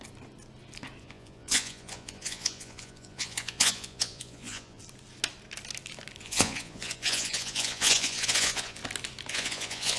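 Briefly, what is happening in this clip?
Scissors cutting the thin plastic film label of a plastic detergent bottle, and the label crinkling as it is cut and peeled away.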